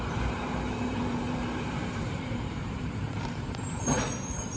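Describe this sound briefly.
Mack LR garbage truck's diesel engine running.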